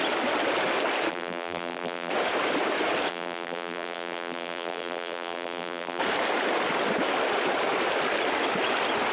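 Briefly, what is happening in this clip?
Shallow, rocky stream rushing over stones in a riffle, a steady rush of water.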